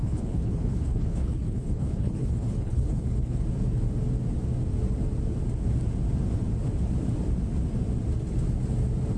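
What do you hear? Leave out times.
Cabin noise inside an Airbus A330-200 on approach: a loud, steady rush of engine and airflow noise.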